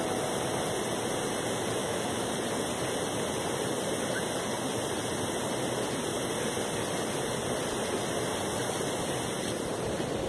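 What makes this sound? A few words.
acoustic guitar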